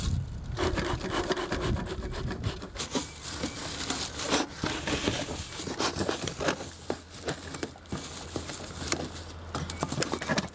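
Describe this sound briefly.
Dry pine straw rustling and crackling as it is handled and packed into a metal bee smoker, with sharp clicks and clinks from the smoker's hinged lid and can.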